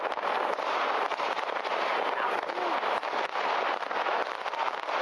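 Many fireworks and firecrackers going off at once across a city: a constant stream of sharp cracks and pops over a dense, unbroken din.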